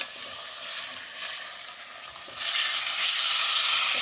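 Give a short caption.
Food sizzling as it fries in hot oil in a pan, with a few light taps of a utensil.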